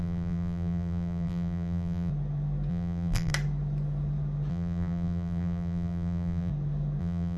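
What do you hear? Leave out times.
A steady low hum.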